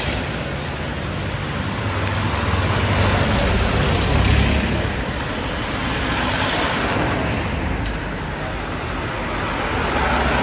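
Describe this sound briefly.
A line of SUVs and cars driving past one after another: several swells of engine and tyre noise, each rising and fading as a vehicle goes by, over a low steady rumble.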